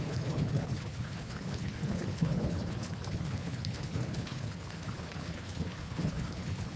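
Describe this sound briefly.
Steady rain falling on surfaces.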